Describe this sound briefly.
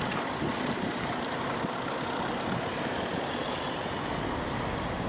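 Steady wind noise on the microphone over a low road-traffic sound as a car drives up to and over the level crossing. The passing train's rumble has already died away.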